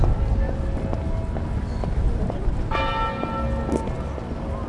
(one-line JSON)
{"title": "frankfurt, fahrtor, bells", "date": "2011-09-01 10:00:00", "description": "bells, silence in the city", "latitude": "50.11", "longitude": "8.68", "altitude": "105", "timezone": "Europe/Berlin"}